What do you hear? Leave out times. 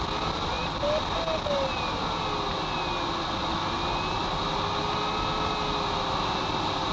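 Steady rush of air past a glider's canopy in flight, with a faint variometer tone sliding slowly up and down in pitch.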